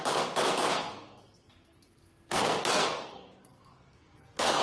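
Pistol shots fired in quick pairs inside an indoor range, each crack followed by an echoing tail: about four in the first second, two more about two and a half seconds in, and another pair near the end.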